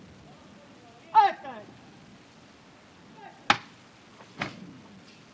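A short shouted call, then a single sharp knock about two seconds later, followed by two fainter knocks.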